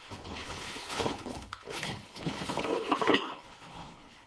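Hard objects clattering and clinking as a cardboard box of stored things is rummaged through, the knocks irregular; the noise dies down a little over three seconds in.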